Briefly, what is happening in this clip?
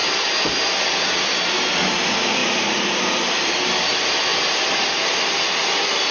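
Compact jobsite table saw running without a break as it rips thin wooden strips. Its motor whine is steady and dips briefly in pitch now and then as the blade takes load.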